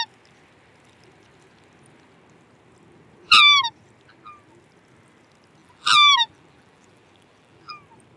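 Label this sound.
swan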